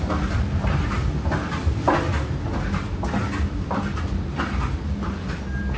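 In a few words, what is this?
footsteps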